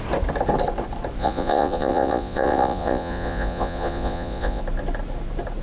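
Small metal clicks and taps as an embroidery foot is fitted onto a Brother M280D sewing machine and its screw is tightened with a small screwdriver. The clicks are busiest in the first three seconds and sparser after.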